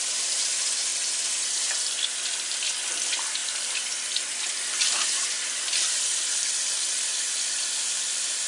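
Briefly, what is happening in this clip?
Bathroom sink faucet running steadily into the basin, with a few small knocks and splashes.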